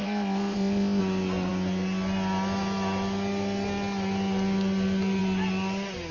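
A small engine running steadily at high revs, then slowing and dropping off near the end.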